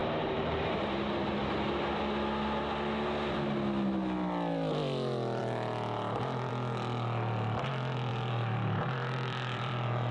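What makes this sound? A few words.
race car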